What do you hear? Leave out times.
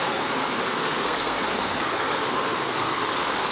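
Steady, unbroken rushing hiss with a steady high-pitched band on top, without distinct events.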